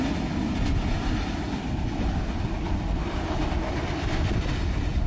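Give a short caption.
Passenger train coaches rolling past close by, wheels clattering over the rail joints.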